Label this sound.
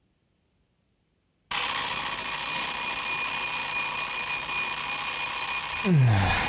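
alarm clock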